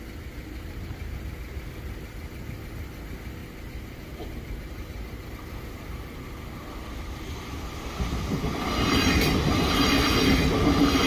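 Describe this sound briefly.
A third-rail electric multiple-unit train passes over a level crossing.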